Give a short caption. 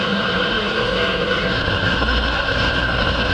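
Milling machine spindle running a 3-flute carbide end mill as it skims the faces of nuts held in the vise, the table moving under power feed: a loud, steady whine.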